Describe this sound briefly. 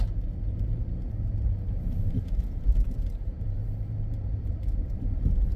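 Jeep driving slowly along a rough, muddy dirt road, heard from inside the cabin: a steady low rumble of engine and tyres, with a few light knocks from bumps.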